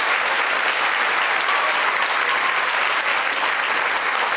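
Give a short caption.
Audience applauding loudly, starting abruptly as a number ends.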